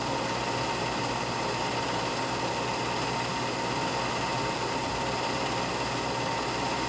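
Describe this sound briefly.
Steady mechanical running noise of an 8 mm film projector.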